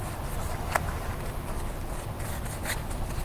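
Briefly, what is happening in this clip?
A detail brush scrubbing the inside barrel of an alloy wheel wet with foaming wheel cleaner gel, in quick uneven strokes, with a few light clicks.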